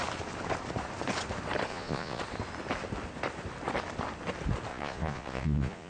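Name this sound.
footsteps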